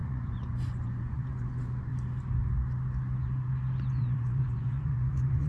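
A steady low engine-like hum runs throughout, with faint bird chirps above it.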